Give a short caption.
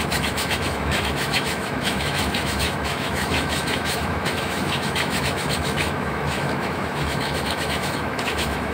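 Gloved hands rolling raw minced pork and beef into meatballs between the palms: a steady soft rubbing and squishing of glove against meat.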